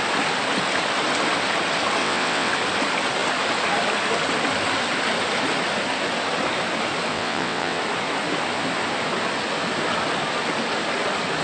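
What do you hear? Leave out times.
Shallow rocky stream running over boulders and spilling down a small cascade: a steady rush of water.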